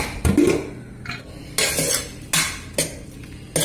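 Stainless-steel pressure cooker being opened, its lid clanking against the pot, then a steel ladle clinking against the inside of the cooker as the cooked ash gourd and cowpeas are stirred. About six separate metallic clanks.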